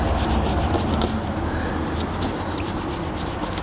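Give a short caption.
A small Rimpaca wheel brush scrubbing inside the barrel of a wet, foamy alloy wheel behind the brake caliper: steady rubbing of soft bristles on metal, over a steady low rumble.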